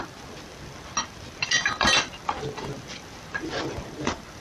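Hard plastic housing parts of a power tool clicking and knocking as hands press the halves together, a scatter of short clicks with a louder cluster about two seconds in.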